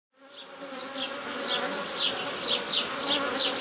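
Honeybees buzzing over the frames of an open hive: a steady hum that fades in shortly after the start and grows louder. Repeated short high chirps, two to three a second, sound above it.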